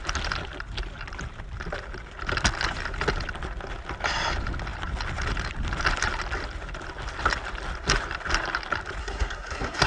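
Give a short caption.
Touring bicycle riding over a rough road, with a steady low rumble of wind on the microphone and frequent rattles and knocks throughout.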